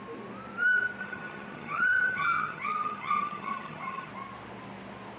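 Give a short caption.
A six-week-old black Labrador retriever puppy whining: about a dozen short, high-pitched whines, the later ones quicker, lower and fainter.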